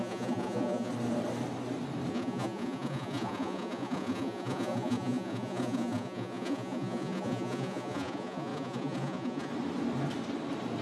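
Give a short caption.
Siemens Combino NF8 electric tram running on its rails.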